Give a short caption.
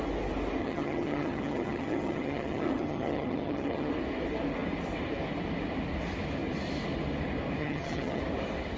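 Bucharest Metro train running between stations, heard inside the carriage as a steady, loud rumble.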